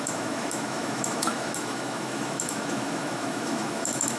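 Sharp computer clicks from a mouse and keyboard. Single clicks come about every half second, then a quick run of about five clicks near the end, over a faint steady hum.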